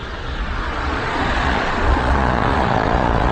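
Road traffic: a vehicle passing close, its tyre hiss on the wet road swelling from about half a second in and loudest near the end, over a steady low rumble of traffic.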